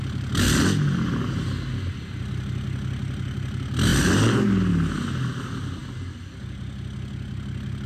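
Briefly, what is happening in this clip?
6.7 Cummins diesel running through a 5-inch straight-pipe exhaust with no muffler.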